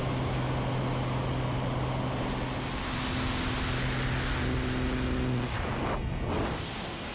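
Light aircraft's propeller engine droning steadily under loud wind rush through the open door. About six seconds in, the drone drops away as the tandem pair leaves the plane, leaving only the rush of freefall wind.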